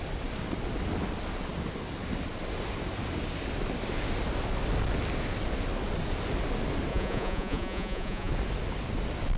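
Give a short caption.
Steady rush of ocean waves heard from a boat on open water, with heavy wind buffeting the microphone.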